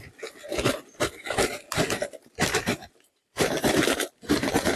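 Pressed charcoal briquettes being handled and dropped into a small portable grill: repeated bursts of clattering and scraping with short pauses between them.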